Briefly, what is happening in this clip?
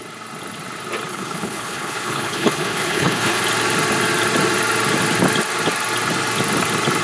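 Metal lathe running while its cutting tool turns a forged steel truck axle spindle, a steady machining hum with a few scattered sharp ticks.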